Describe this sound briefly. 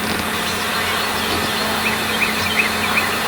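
Steady low buzz.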